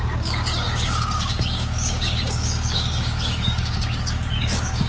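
Small birds chirping and twittering all through, many short high chirps over a steady low hum.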